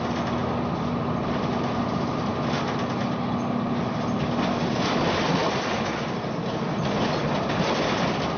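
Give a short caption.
Inside a 2002 Blue Bird CS transit bus under way: its Cummins ISC inline-six diesel and Allison B400R automatic transmission drone steadily over road noise, with a steady tone that comes and goes.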